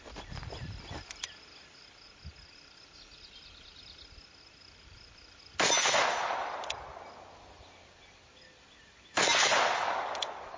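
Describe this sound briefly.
Six shots from a Ruger Single Six single-action revolver firing .22 Magnum (.22 WMR) rounds through its 9.5-inch barrel.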